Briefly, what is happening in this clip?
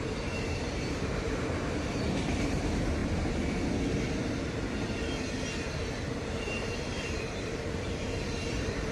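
Long freight train of autorack cars rolling past close by: steady wheel-on-rail noise and rattling of the cars.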